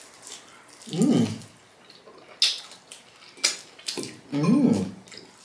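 Eating crispy fried chicken wings close to the microphone: four sharp crunching bites and chewing, with two short hummed "mm" sounds from the eater, the louder one near the end.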